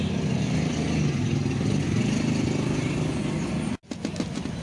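Steady low rumble of a motor vehicle's engine running. About four seconds in it breaks off, and a quick series of light clicks follows as dry cat food kibble tips out of a plastic container onto concrete.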